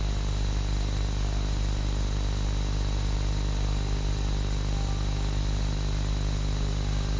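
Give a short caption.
Steady electrical hum and hiss with no other sound: the noise floor of a silent film's transfer.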